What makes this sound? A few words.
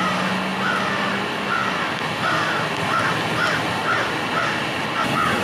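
crow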